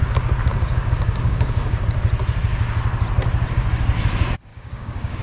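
Footsteps crunching on dry ground and brush while walking, over a loud low rumble. The sound cuts off abruptly about three-quarters of the way through, then comes back more faintly.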